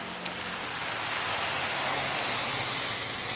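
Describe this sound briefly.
Rain on a wet city street.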